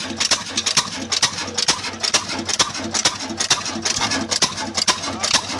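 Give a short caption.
Old stationary Ruston-type diesel engine running at a steady slow speed. Each firing stroke gives a sharp, evenly spaced beat over its mechanical clatter.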